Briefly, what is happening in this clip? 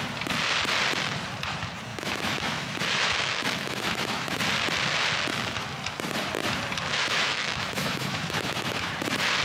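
Aerial fireworks display: a dense run of sharp bangs and cracks from bursting shells.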